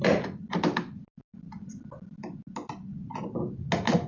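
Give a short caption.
A light-switch cover plate clacks onto the switch.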